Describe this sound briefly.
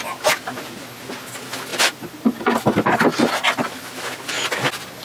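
Wooden game parts and dowels knocking and clacking as they are set down into fitted wooden slots in a cornhole board, with small wooden turn-blocks swivelled to lock them in. The knocks come at irregular intervals.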